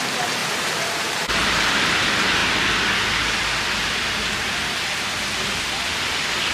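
Heavy rain falling, a steady hiss of rain. About a second in, the sound jumps abruptly louder and a low rumble comes in underneath.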